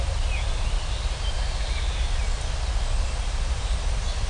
Berlin, Buch, Mittelbruch / Torfstich - wetland, nature reserve
09:00 Berlin, Buch, Mittelbruch / Torfstich 1